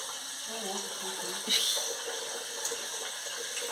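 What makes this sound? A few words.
water tap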